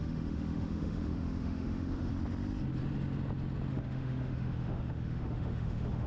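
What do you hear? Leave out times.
Bajaj Pulsar 150's single-cylinder engine running at speed, heard from the rider's seat as the bike speeds up from about 25 to nearly 50 km/h. Its note rises and falls a few times as the rider opens and eases the throttle.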